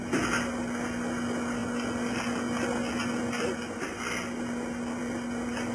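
Thompson Scale TSC-350 checkweigher running on its conveyor: a steady machine hum with a constant low tone, and brief louder rushes every second or so as it works.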